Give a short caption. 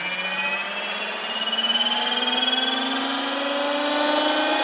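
Electric RC model helicopter (T-Rex 500 base, four-blade rotor head, brushless Turnigy motor) spooling up.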